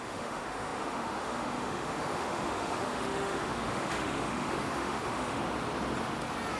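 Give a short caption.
Steady outdoor rumble of road traffic, growing gradually louder.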